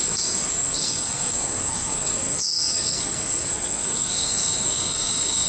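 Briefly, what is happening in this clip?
Rainforest ambience: a steady, high-pitched insect drone with a few short bird chirps.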